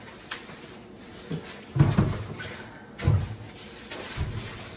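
Kitchen handling noises: a few dull knocks and bumps about a second apart, with a sharper click near the end.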